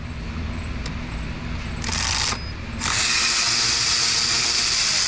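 Cordless electric ratchet loosening a 13 mm nut on an intake manifold bracket stud. It runs in a short burst about one and a half seconds in, then runs steadily from about two and a half seconds in.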